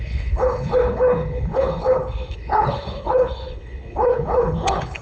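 German Shepherd puppy barking in a series of about ten short, high yaps.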